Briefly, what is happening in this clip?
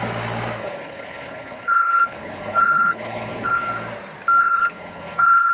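2011 Case 580N backhoe's 4.5-litre four-cylinder turbo diesel running and revving up and down several times as the machine manoeuvres.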